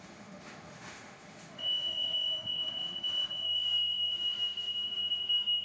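An EAS RF anti-theft gate alarm (C 301 L system) sounds one continuous high-pitched tone, starting about two seconds in. It is set off by a hard security tag held near the gate antenna, which shows that the gate is detecting tags.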